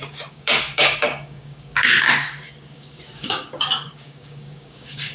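Metal spoon clinking and tapping against a blender jug several times, with a longer scraping sound about one and a half seconds in.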